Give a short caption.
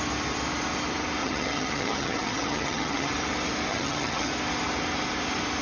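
Smith H200 centerless grinding machine and its long-bar feeder running steadily: an even machine noise with a steady hum and a fainter, higher whine.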